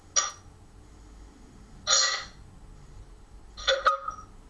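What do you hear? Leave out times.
Ghost box (spirit box) sweeping through radio stations.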